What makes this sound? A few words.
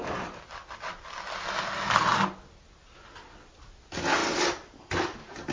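trowel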